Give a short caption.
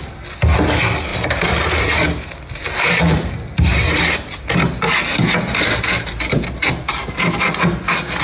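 A scraper scraping thick frost off the inside of a freezer, in runs of quick repeated strokes with short pauses between.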